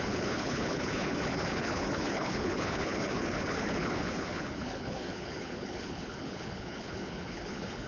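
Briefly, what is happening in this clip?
Floodwater pouring through the open sluice gates of a river weir.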